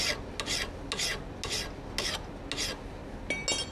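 Hand file rasping across the edge of a 4142 steel hot-cut chisel in quick push strokes, about two to three a second, shaping the short chamfer of its cutting edge. The filing stops about three and a half seconds in with a short, bright metallic ring.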